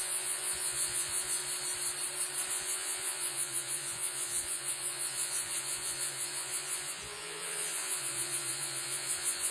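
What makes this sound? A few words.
power tool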